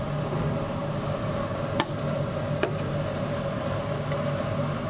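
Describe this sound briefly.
Steady hum and rush of a large gas burner under a big pot of boiling soup.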